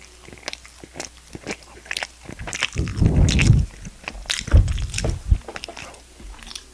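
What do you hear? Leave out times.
Close-miked chewing and biting of food, with many small wet mouth clicks and crunches.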